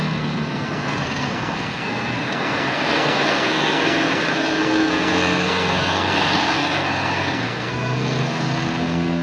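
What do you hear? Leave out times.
Dense city street traffic.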